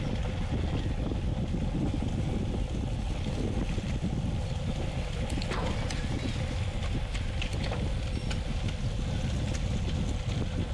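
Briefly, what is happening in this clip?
Steady wind rush on the microphone of a camera carried by a cyclist riding a track race, with a faint steady hum underneath.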